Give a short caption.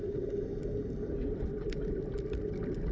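Underwater sound on a scuba dive: a steady low drone.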